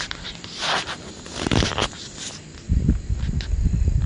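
Footsteps on old wooden barn floorboards: scattered scuffs and knocks first, then a run of heavier low thuds from about three seconds in.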